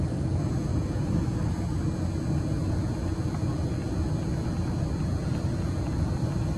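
Steady low rumbling background noise with no distinct events, and faint steady high tones above it.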